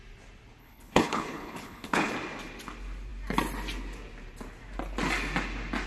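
Tennis ball struck by rackets and bouncing on an indoor hard court during a serve and rally. A sharp pop about half a second in is followed by more hits and bounces roughly every second or so, each with a short echo.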